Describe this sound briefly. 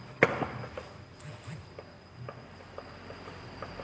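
Scattered light clicks and taps of a metal screwdriver working in a washing machine's pulley-and-gearbox housing.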